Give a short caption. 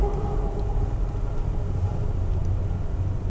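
Ride noise inside a moving Amtrak Coast Starlight passenger car: a steady low rumble of wheels on rail, with a faint steady hum over it.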